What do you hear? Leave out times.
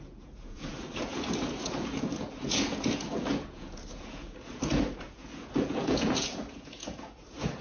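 Irregular rustling, scraping and soft knocks of a handbag and its contents being handled as a felt bag organiser is pulled out of a large canvas tote.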